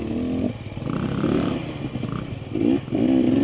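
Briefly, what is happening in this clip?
Dirt bike engine being ridden along a rough trail, revving up and dropping back over and over, its pitch rising and falling with the throttle.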